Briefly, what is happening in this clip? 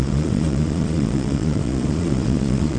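Steady cabin noise of a Boeing 737 Next Generation airliner on approach: a low, even rumble of the engines and rushing air heard from inside the passenger cabin.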